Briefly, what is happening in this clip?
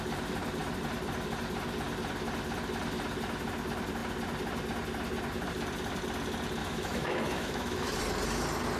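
A front loader's engine idling steadily, with a few sharp knocks of heavy pine slabs being shifted onto a steel-framed cart.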